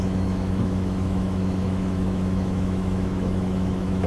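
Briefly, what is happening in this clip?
A steady low electrical hum that holds one pitch and does not change.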